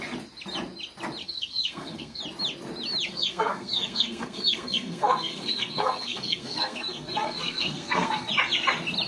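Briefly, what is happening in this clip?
Cow being milked by hand.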